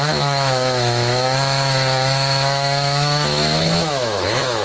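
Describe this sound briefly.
A 25cc two-stroke top-handle chainsaw runs at high revs while cutting through log rounds; its pitch dips and recovers as the chain loads in the wood.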